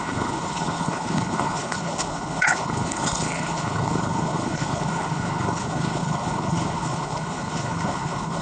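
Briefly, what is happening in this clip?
Domestic cat purring steadily close up, with three short, sharp sounds standing out over the purr.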